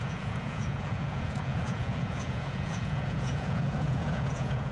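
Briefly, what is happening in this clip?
A heritage train running past and drawing closer, with a steady heavy rumble and regular clicks of wheels over rail joints.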